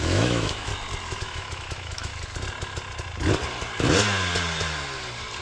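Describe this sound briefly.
Enduro dirt bike engine revved hard in three bursts, its pitch falling away after each as the throttle is let off.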